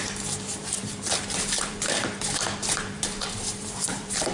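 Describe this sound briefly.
A deck of tarot cards being shuffled by hand: an irregular run of short card flicks and taps, with a faint steady hum underneath.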